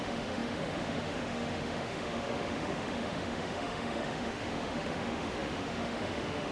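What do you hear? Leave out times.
Jet airliner engines, a loud, steady rush of noise with a faint low hum in it.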